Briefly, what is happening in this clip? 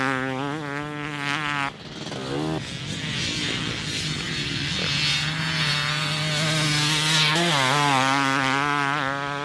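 Husqvarna TC300 two-stroke motocross bike's engine, with its FMF pipe and silencer, revving hard under load. Its pitch rises and falls with the throttle.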